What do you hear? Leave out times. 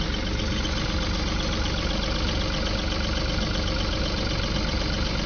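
Force Cruiser diesel engine idling steadily, heard up close with the bonnet open.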